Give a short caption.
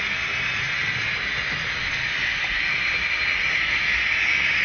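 N gauge model railway in operation.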